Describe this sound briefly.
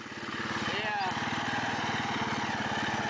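Sport quad (ATV) engine running at a steady speed.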